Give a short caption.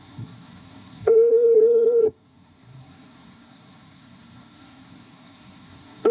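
Telephone ringback tone over the studio phone line.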